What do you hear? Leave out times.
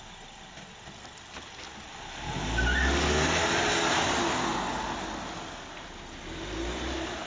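Ford Mustang.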